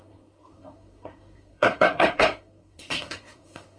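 A metal spoon knocking and scraping against a plastic food container full of chopped salad as it is stirred: four quick, loud strokes about two seconds in, then a few lighter clicks and knocks as the container is handled.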